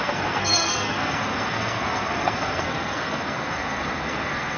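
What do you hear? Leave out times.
Tatra T3 tram running along street track, wheels on the rails making a steady rumble.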